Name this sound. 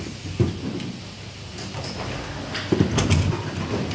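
electric screwdriver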